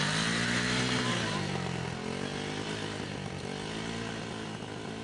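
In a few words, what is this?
go-kart engine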